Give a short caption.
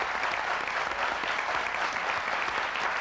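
Talk-show studio audience applauding, a dense, steady clapping.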